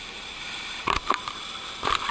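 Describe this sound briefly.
Handheld camera being handled and moved: a handful of short clicks and knocks.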